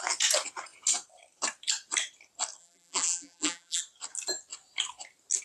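Close-miked chewing of crunchy kimchi: an irregular run of short, sharp crunches and wet mouth sounds, about two or three a second.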